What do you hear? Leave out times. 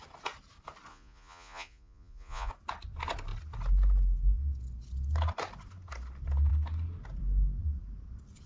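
Clicks, knocks and scrapes of hands and hand tools working on a motorcycle's plastic fairing and GPS mount, with stretches of low rumble.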